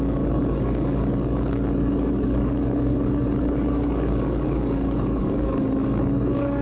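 Riding lawn mower's engine running steadily at a constant speed while mowing grass.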